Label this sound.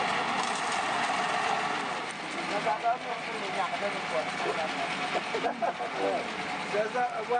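motor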